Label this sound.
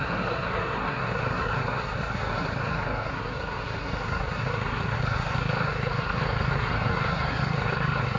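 petrol engine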